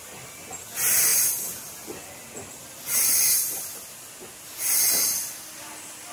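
Steam locomotive letting out three sharp hisses of steam, evenly spaced about two seconds apart.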